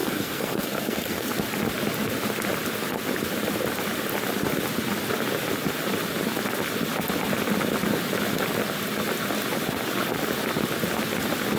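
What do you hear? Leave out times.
Pouring rain falling steadily on forest foliage: an even hiss thick with the patter of individual drops.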